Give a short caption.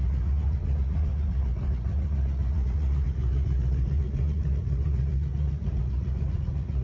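Carbureted 1450 cc Harley-Davidson Road Glide's Twin Cam 88 V-twin engine idling steadily.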